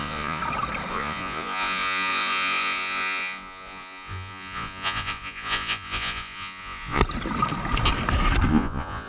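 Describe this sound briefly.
Scuba diver breathing underwater through a regulator.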